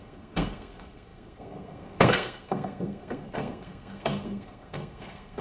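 Knocks and clatter of a Honda Goldwing 1500 SE's side panel being handled and worked loose by hand: a sharp knock about half a second in, the loudest about two seconds in, then a run of smaller knocks.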